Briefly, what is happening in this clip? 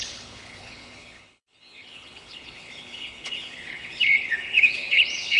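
Songbirds chirping.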